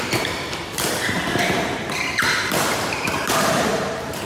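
Badminton rackets striking a shuttlecock during a doubles rally: sharp hits roughly a second apart.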